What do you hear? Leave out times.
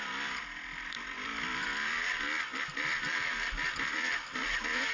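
Dirt bike engine revving up and down again and again as it is ridden over rough trail, its pitch rising and falling with each burst of throttle. Scattered knocks and rattles come through as the bike hits rocks and ruts.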